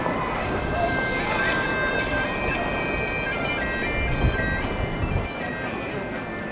Tallinn, Raekoja pl, noon
Tallinn, Raekoja plats, heels, bike, kids, wind, noon
Tallinn, Estonia, April 2011